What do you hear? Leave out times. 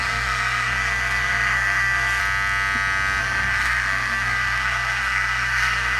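Electric hair clippers running with a steady buzz, held against the short hair at the side of the head.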